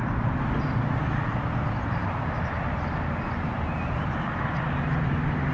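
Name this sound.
engine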